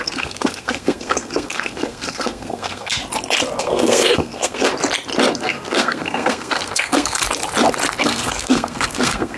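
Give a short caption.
A person chewing mouthfuls of mala tang noodles and toppings close to the microphones: a dense, irregular run of small wet clicks and smacks.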